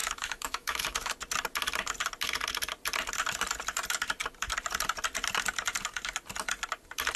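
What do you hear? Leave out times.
Fast, continuous typing on a mechanical keyboard fitted with partially lubed Gateron Brown tactile switches.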